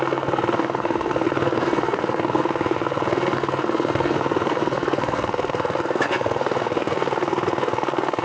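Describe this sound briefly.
Rail section car (speeder) engine running steadily under way on narrow-gauge cane-railway track, with a few sharp clicks.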